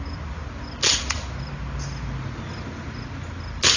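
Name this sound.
pistol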